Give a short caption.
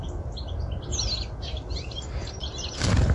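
A common chaffinch is let go from the hand and flies off.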